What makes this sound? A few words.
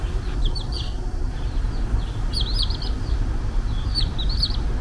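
chick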